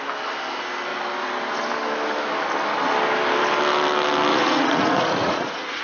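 Laser 70 four-stroke glow engine of a 60-inch radio-controlled FW 190 A-4 scale model in flight, running steadily. Its note grows louder, then falls in pitch a little after four and a half seconds in and fades.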